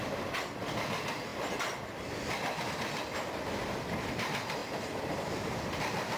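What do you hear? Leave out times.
BNSF piggyback freight train's flatcars, loaded with semi trailers, rolling past with a loud, steady rumble and irregular clacking of steel wheels over the rail joints, with a faint high wheel squeal now and then.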